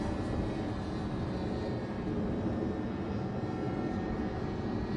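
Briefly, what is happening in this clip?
Radio-controlled model airplane's motor running steadily in flight, its pitch holding level.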